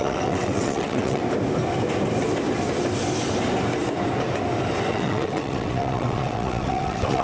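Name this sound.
level crossing bell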